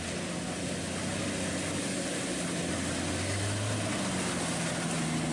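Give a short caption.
Bullnose Ford Bronco's engine as the truck drives up, getting louder as it approaches, its pitch rising and falling with the throttle.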